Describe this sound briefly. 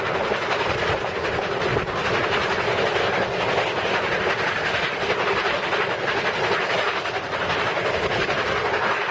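Steam locomotive 4960, a 2-8-2, running at speed, heard from the vestibule right behind it: a steady, loud rush of the engine's exhaust chuffing mixed with the clatter of wheels on the rails.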